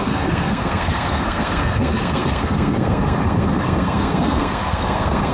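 Steady wind rumbling on the microphone over sea waves washing against rocks.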